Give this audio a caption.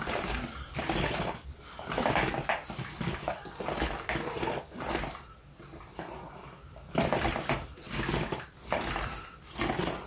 Sound effects > Objects / House appliances
OBJHsehld-Samsung Galaxy Smartphone, MCU Paint Roller Nicholas Judy TDC
A paint roller rolling.
foley, paint, paint-roller, Phone-recording, roll, roller